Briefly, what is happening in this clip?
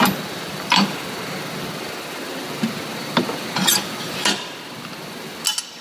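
About ten sharp metallic clicks and clanks at uneven intervals, from the stainless steel lid and toggle clamps of a solder dross separator being handled.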